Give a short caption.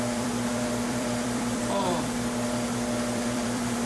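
A steady low electrical hum.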